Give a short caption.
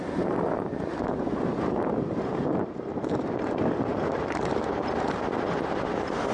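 Wind buffeting the microphone of a camera on a moving bicycle, over steady road and tyre noise that swells and eases, with a couple of sharp clicks.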